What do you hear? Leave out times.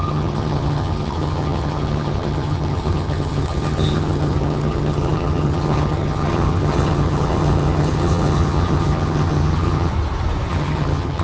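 Cabin noise of a moving KSRTC deluxe air bus: a steady low engine and road rumble.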